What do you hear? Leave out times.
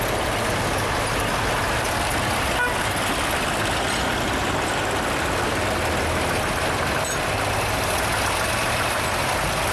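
Engines of a line of vintage tractors running steadily as they drive past one after another on a gravel shore track, a continuous mix of engine noise with no single engine standing out for long.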